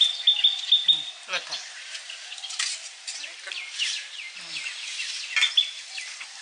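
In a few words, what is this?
bird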